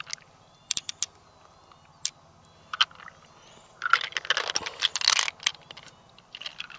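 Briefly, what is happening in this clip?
Pearls clicking against one another as they are picked one by one from an opened freshwater mussel and dropped onto a handful of pearls: sharp, irregular clicks.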